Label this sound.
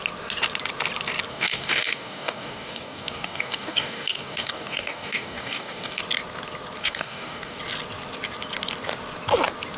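cat eating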